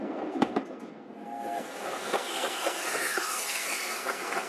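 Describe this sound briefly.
Steam-hauled train of red coaches behind LMS Jubilee class 5690 Leander rolling past close by, wheels clicking over the rail joints.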